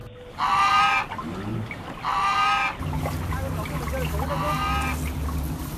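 A goose honking three times, each call about half a second long and level in pitch, a couple of seconds apart.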